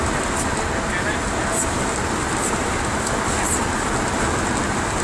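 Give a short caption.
Steady road and engine noise of a car cruising along a highway, heard from inside the cabin.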